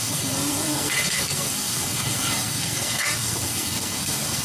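Beef frying in a wok with a steady sizzle. A metal spoon clinks twice about a second in and once more near three seconds in, as seasoning is spooned in from a small bowl.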